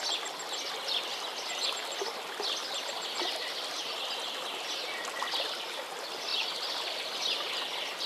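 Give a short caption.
A rocky stream running over stones and small cascades: a steady rush of water with many small bubbling splashes. Birds chirp briefly now and then.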